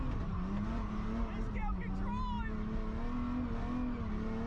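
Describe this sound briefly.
Mazda MX-5 four-cylinder engine revving hard while drifting, heard from inside the cabin, its pitch climbing and dipping over and over as the throttle is worked through the slides, with tyres squealing.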